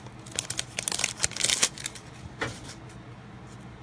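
Foil wrapper of a Pokémon Generations booster pack being torn open and crinkled, a quick run of crackles over the first two seconds, one more rustle shortly after, then quieter.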